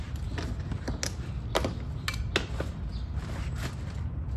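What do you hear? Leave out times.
Scattered knocks and clunks of bags and items being set into a car's rear cargo area, over a steady low rumble.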